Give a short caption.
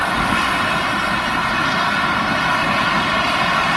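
An Airbus A380's four Rolls-Royce Trent 900 turbofans at takeoff thrust during the takeoff roll.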